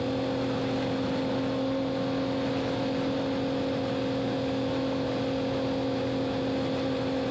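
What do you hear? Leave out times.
Truck engine droning steadily at highway cruising speed, heard from inside the cab with road noise.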